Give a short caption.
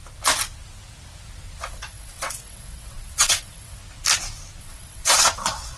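Scattered short clicks and light taps, about eight in all, from craft supplies (a sheet of adhesive dimensionals and paper pieces) being handled on a tabletop.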